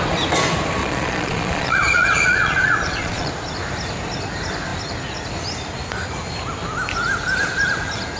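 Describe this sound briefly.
Passenger train coaches passing, steel wheels clattering over the rail joints in an uneven clickety-clack with a rumble underneath.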